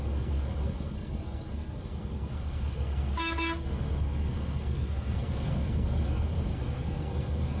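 Bus running on the road, its engine a steady low drone under road noise, with one short horn honk about halfway through and another starting at the very end.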